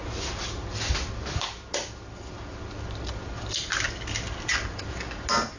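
Eggs being cracked on a stainless steel saucepan: several sharp taps and cracks of shell on the metal, a pair about one and a half seconds in and more in the second half, the last the loudest.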